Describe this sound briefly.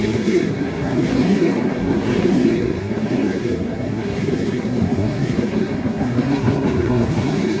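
Freight train covered hopper and tank cars rolling past close by at speed: a steady heavy rumble of steel wheels on rail, with wheel clicks repeating in a regular rhythm.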